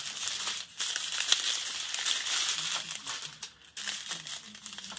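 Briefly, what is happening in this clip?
Plastic packaging crinkling and rustling as it is handled: a diamond painting canvas's plastic film and small zip-lock bags of drills.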